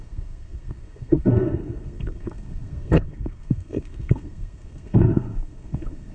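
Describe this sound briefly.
Water sloshing and gurgling against an underwater camera.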